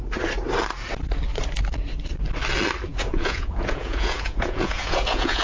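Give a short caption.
Close-miked crunching of mouthfuls of soft shaved ice, mixed with a metal spoon scraping and scooping through the ice in the bowl: a dense run of crisp crackles with no pauses.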